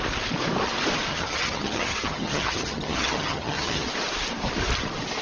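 Steady rushing wash of surf in the shallows, mixed with wind buffeting the microphone in uneven low rumbles.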